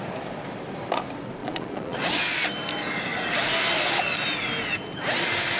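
Bosch Exact cordless screwdriver running in three short spurts with brief gaps between them, its whine sliding down in pitch, as it drives screws into a motorcycle's ignition-lock bracket. A single click comes about a second in.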